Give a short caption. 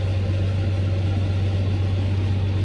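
Motor vehicle engine running at a steady low drone, with no change in speed.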